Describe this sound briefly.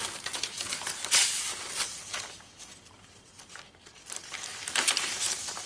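Paper rustling and crinkling as the pages, tags and tucked paper pieces of a thick handmade junk journal are handled and turned. It comes in stretches with brief pauses between them.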